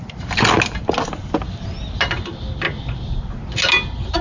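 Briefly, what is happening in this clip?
Scattered metallic clicks, clinks and scraping as the old pad hardware clips are worked off a rear brake caliper bracket.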